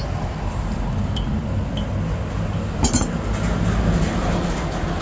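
Light metal clinks, with one sharper clink about three seconds in, over a steady low rumble.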